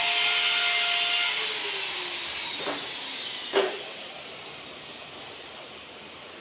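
Electric drill running against the wall with a steady whine, then released about one and a half seconds in and spinning down with a falling pitch. A few sharp knocks follow, the loudest about three and a half seconds in.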